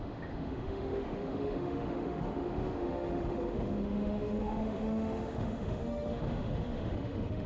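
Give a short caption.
A JR 113 series electric train pulling out of a station platform. Its motor whine rises steadily in pitch as it gathers speed, and its wheels make repeated clacks over the rail joints as the cars pass close by.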